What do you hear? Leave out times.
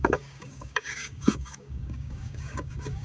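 Wooden brick moulds and wet clay being worked by hand on sandy ground: rasping scrapes with scattered sharp knocks and slaps as bricks are moulded and turned out, over a steady low rumble.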